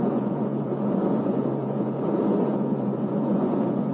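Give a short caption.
Cabin noise of a Let L-410 UVP-E20 twin turboprop in flight: the engines and propellers run at a steady drone, with a low propeller hum under a constant rush of engine and air noise and a faint steady whine above it.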